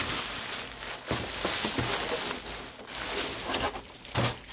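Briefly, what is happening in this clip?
Clear plastic bag crinkling and rustling as it is pulled off a new printer, with a few sharp knocks along the way.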